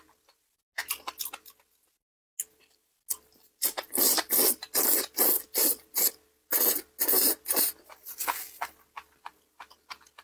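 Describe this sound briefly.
Close-miked eating of enoki mushrooms in chilli sauce, picked up on a clip-on mic.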